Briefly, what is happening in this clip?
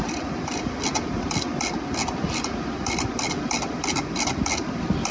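HP all-in-one inkjet printer printing.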